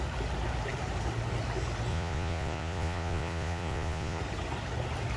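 Shallow creek running over stones: a steady, even rush of water, with a low hum underneath that swells and fades.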